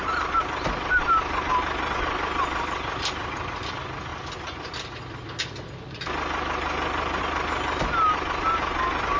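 Truck engine running steadily, with short high chirps over it. The engine drops quieter from about three and a half seconds in, with a few sharp clicks, then comes back up suddenly about two and a half seconds later.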